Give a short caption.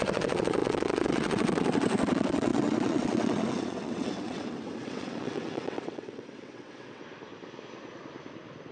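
RAF CH-47 Chinook tandem-rotor helicopter flying past, its two rotors beating rapidly over a high turbine whine.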